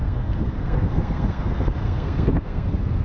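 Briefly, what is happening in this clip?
Wind rushing over a GoPro's microphone on a moving motorcycle, with steady road noise from riding on wet tarmac in the rain.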